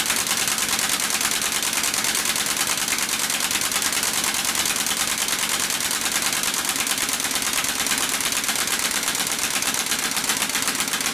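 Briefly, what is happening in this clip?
Old two-stroke chainsaw engine converted to run on compressed air, running steadily with a rapid, even chatter of exhaust puffs and a hiss of escaping air.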